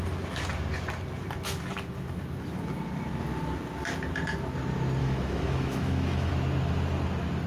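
Cats eating from glass bowls: a few sharp clicks and clinks, the loudest about four seconds in, over a steady low mechanical hum.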